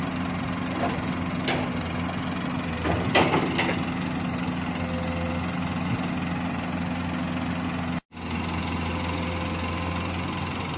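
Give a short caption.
Komatsu PC200 long-reach excavator's diesel engine running steadily.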